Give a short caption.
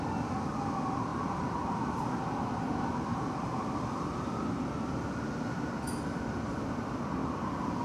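Fire truck siren wailing, rising and falling slowly and repeatedly, over a low rumble of engines and traffic.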